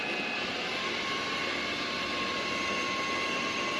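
Tormach 15L Slant-PRO CNC lathe turning a part under flood coolant: a steady, loud machine noise of spindle and spraying coolant with a high whine, joined about a second in by a second, lower whine.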